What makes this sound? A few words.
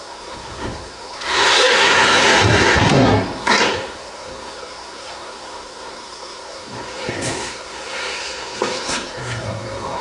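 cordless drill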